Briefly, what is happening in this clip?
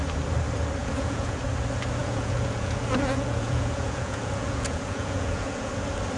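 Honey bees buzzing in a steady hum from an opened nuc as its frames are lifted out, with a few short sharp clicks.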